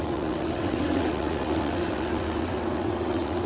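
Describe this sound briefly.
Diesel engine of a semi-truck pulling a heavily loaded double-trailer tanker up a long mountain grade, heard from inside the cab as a steady, loud drone.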